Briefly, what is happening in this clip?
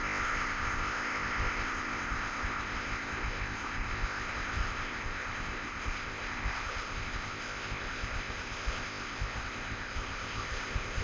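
A motorcycle cruising at steady speed: constant wind rush on a helmet-mounted camera's microphone over the engine and road noise, with no change in pace.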